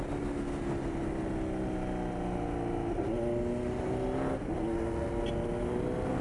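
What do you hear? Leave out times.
Suzuki Hayabusa's inline-four engine, breathing through an Atalla stainless-steel aftermarket exhaust tip, pulls up through the gears several times. The pitch climbs and drops at each shift.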